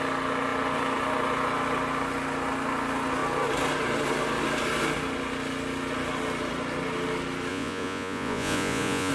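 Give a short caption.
Gasoline snowblower engine running steadily.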